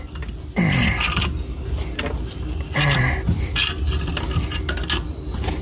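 Metal clinks and scrapes of a flathead screwdriver prying a BMW E30's front brake caliper off the rotor. There is a sharp click at the start and a few more clicks about three and a half seconds in.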